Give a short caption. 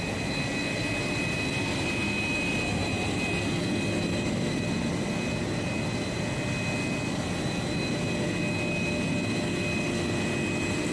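Air bubble film making machine running: a steady whirring machine noise with a constant high whine over it.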